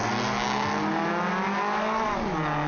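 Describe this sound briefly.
Mazda CX-3 and Nissan Sentra B13 engines at full throttle down a quarter-mile drag strip, pitch climbing through the gears.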